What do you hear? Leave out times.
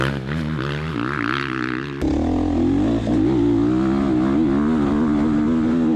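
Dirt bike engine revving up and down through the gears as it is ridden hard.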